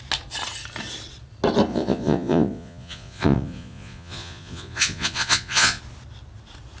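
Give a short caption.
Sharp clicks, snaps and short sliding rattles of a Smith & Wesson M&P Shield 9mm pistol being handled for field-stripping: the magazine worked in the grip and the slide and its controls moved by hand. The clicks come singly and in small clusters.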